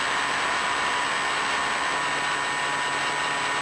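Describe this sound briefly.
Multiplex EasyStar model plane's electric motor and pusher propeller running steadily, a high whine over a constant rush of air and hiss.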